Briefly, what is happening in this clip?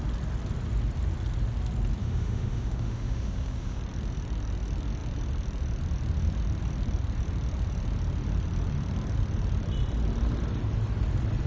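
Steady wind noise on the microphone of a bicycle-mounted camera while riding, heavy in the low end, with tyre and street noise beneath.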